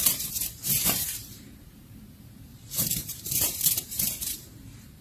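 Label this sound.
cat toy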